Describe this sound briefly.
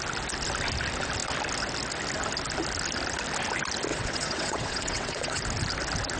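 Spring water falling in a thin stream into a pond, a steady trickle and splash with scattered small drips.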